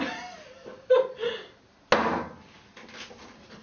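Silky Nata hatchet chopping through a half-frozen chicken wing and bone into a wooden chopping board: one sharp chop about two seconds in, ringing briefly after. The start holds the fading ring of a chop made a moment before.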